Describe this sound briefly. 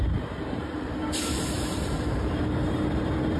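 WAP-5 electric locomotive and its passenger coaches passing close by: a steady rolling rumble with a steady hum from the train.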